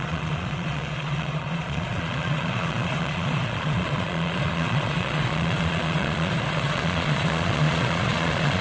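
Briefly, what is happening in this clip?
Claas combine harvester with a Geringhoff corn header running while it harvests corn. Its engine and threshing machinery make a steady drone that grows louder as it approaches.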